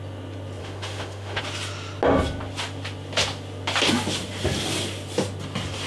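Glass beer bottles knocking and clinking as they are handled and set down on a table: one firm knock about two seconds in, then several lighter clinks and taps. A short rustle near the end.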